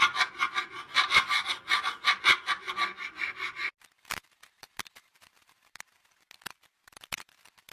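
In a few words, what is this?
file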